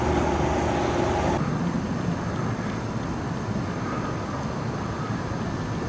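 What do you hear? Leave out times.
Steady background hum and rumble of outdoor ambience, with no distinct events.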